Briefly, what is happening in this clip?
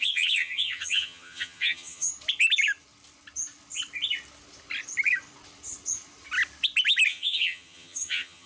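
Red-whiskered bulbul singing.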